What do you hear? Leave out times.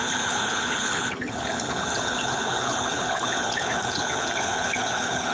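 Steady trickling, dripping water.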